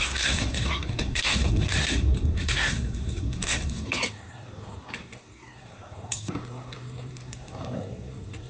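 Hand-held spice grinder twisted over a tray of roast chicken, a dense gritty grinding rattle for about four seconds. Then a few sharp clinks of a fork and spoon against the metal roasting tray as the chicken is pulled apart.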